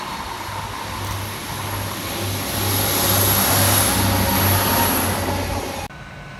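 Transport for Wales Class 175 diesel multiple unit passing, its diesel engines giving a low pulsing hum under a rushing noise that grows to its loudest as the train goes by. The sound cuts off abruptly about six seconds in.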